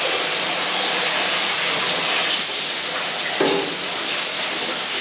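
Whey draining in a steady stream from a hoisted cheesecloth bag of curd and splashing into the copper cheese kettle below, a continuous hissing pour. A brief metallic knock about three and a half seconds in.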